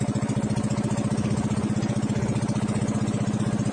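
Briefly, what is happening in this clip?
Engine of a motorized outrigger boat (bangka) running steadily as the boat moves along, a loud, even engine note with no change in speed.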